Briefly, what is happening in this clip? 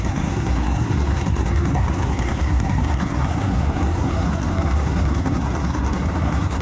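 Supercharged nitro funny car engines running loud and steady.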